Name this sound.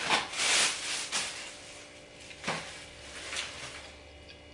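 handling noise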